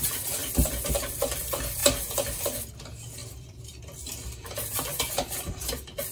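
Wire whisk stirring a thick flour-and-water batter in a stainless steel bowl: irregular light clinks and scrapes of the wires against the metal. The whisking eases off briefly around the middle, then picks up again.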